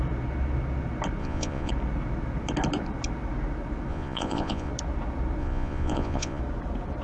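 Computer mouse clicking, single clicks and quick double-clicks at irregular intervals, faint over a low steady hum.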